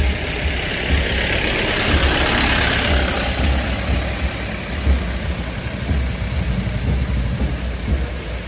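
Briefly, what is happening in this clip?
Street noise by a road.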